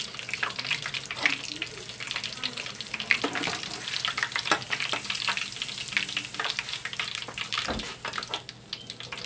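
Fish deep-frying in a pot of hot oil: a steady sizzle full of irregular crackles as a metal spoon moves the pieces through the oil. A single sharp knock sounds about seven and a half seconds in.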